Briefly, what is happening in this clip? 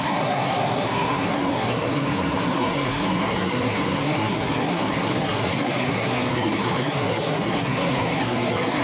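Inside a KiHa 110 series diesel railcar running at speed: steady engine drone and wheel-on-rail rumble.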